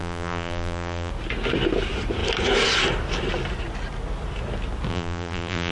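Adhesive tubeless rim tape being pulled off its roll and pressed into a bicycle rim by hand: faint rubbing and peeling, with a louder rustle about two and a half to three seconds in.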